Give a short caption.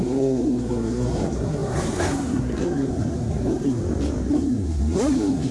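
Sportbike engines revving up and down in quick rises and drops, more than one at a time.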